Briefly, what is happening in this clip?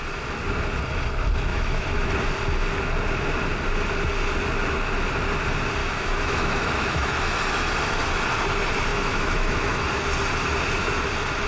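Motorcycle engine running steadily while riding, mixed with low wind rush on the helmet-mounted camera.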